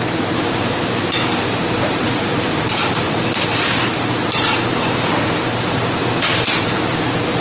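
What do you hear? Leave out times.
Metal tongs and a pan clinking and scraping while sliced beef and onions are served from the pan onto a rice bowl: about a dozen sharp, separate clinks at uneven intervals over a steady background hum.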